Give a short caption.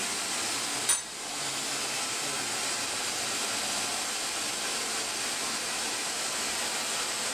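A forge running with a steady, even rushing hiss.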